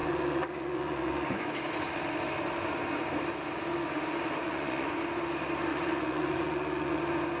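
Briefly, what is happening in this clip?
Caterpillar 420E backhoe loader's diesel engine running steadily while the backhoe arm digs.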